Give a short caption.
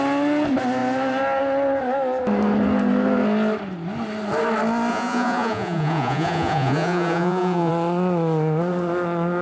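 Rally cars driven flat out on a tarmac stage: the engine note climbs and drops again and again as they rev through the gears and lift off for corners.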